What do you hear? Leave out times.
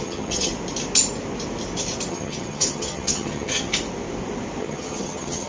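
Steel tube frame of an IKEA Adde chair clinking and tapping as it is handled and fitted together: a string of sharp, irregular metallic clicks.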